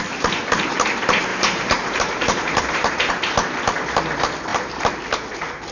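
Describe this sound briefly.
Audience applauding.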